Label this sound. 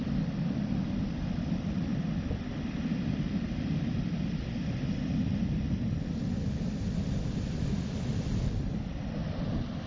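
wind and surf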